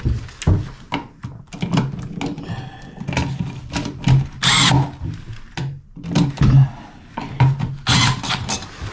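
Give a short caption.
Milwaukee FUEL cordless drill-driver running in short bursts to drive the mounting screws of GFCI outlets.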